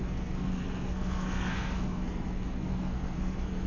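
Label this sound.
boat engine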